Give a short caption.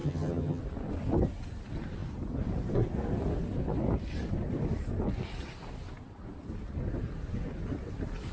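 Wind buffeting the microphone over skis hissing and scraping through snow, swelling and fading with each turn, with an occasional short sharp tap.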